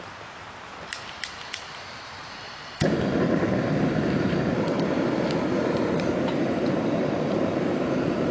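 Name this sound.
gas torch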